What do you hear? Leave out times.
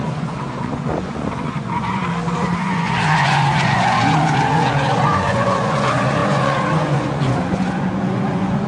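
Several 1600cc Production Hot Rod race cars lapping an oval track, their engines revving up and down as they brake and accelerate. The noise swells loudest each time the pack comes past.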